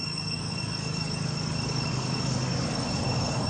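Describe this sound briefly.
Cicadas droning with a steady, high-pitched, unbroken tone.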